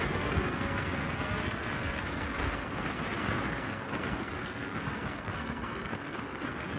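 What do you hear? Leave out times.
Wind buffeting the microphone over the low rumble of a vehicle travelling along a road, a steady noisy hiss and rumble that never stops.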